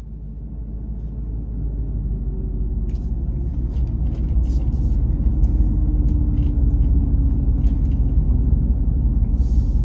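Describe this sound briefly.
Car cabin rumble while driving.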